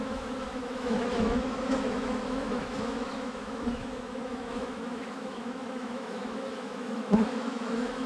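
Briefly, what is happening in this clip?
Honeybees buzzing in front of the hive entrance during orientation flights: a steady, low, many-winged hum.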